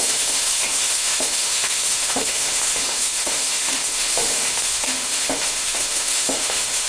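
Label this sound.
frying onions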